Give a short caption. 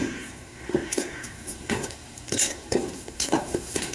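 Irregular metallic clanks, rattles and knocks as a Champion portable generator is moved into place on concrete and a heavy extension cord is handled and plugged into it. The generator's engine is not heard running.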